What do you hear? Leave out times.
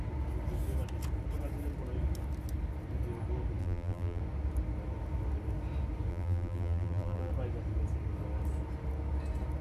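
Steady low rumble of a High Speed Train (InterCity 125) passenger coach running at speed, heard from inside. Wheels run on the rails throughout, with a few brief clicks.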